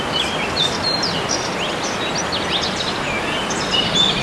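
Small birds chirping in quick, high, scattered calls over a steady outdoor hiss.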